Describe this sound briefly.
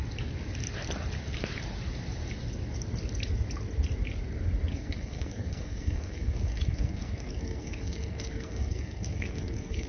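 Meltwater dripping from an ice-covered metal cup rain chain as it thaws.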